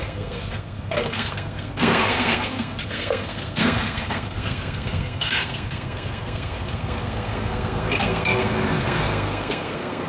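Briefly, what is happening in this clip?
Utensils and dishes clinking as a drink is mixed: a spoon and a stainless steel bowl knocking against plastic cups.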